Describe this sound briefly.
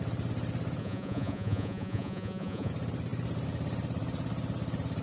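Island-hopping boat's engine running steadily at an even pitch, with a hiss of wind and water over it.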